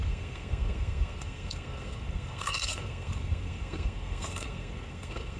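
Close-up crunching and chewing of nacho cheese flavoured chips, with a sharp crunch a little under two and a half seconds in and a smaller one about a second and a half later.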